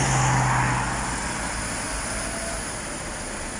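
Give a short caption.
Road traffic: cars driving past on a town street, a steady low rumble of engines and tyres.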